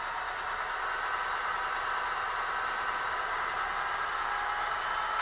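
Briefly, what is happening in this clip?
Soundtraxx Tsunami sound decoder playing a simulated EMD 645 diesel engine through the HO scale model's small speaker, thin and without bass. The engine note rises a couple of times as the throttle is notched up.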